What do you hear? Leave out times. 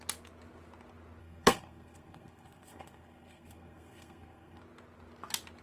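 Nerf Nanofire toy blaster being worked by hand: scattered plastic clicks as its priming handle and rotating barrel are moved.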